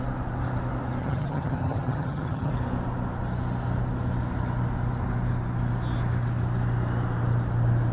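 A steady low mechanical hum, like a motor running, over an even hiss; it swells a little near the end.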